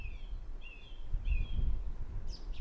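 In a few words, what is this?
wind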